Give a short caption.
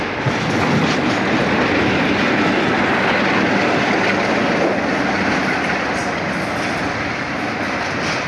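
Passenger trains rolling slowly over station pointwork.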